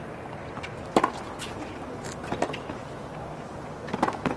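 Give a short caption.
Tennis rally on a hard court.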